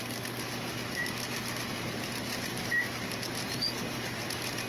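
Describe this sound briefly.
Lionel O-gauge model freight train rolling past on its track: a steady running noise of the wheels with a low hum and light clicking, broken by four short high squeaks.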